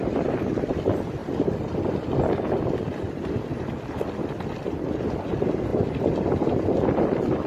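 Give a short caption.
Wind buffeting the microphone together with the running noise of a moving vehicle: a steady, rushing rumble that swells and eases a little.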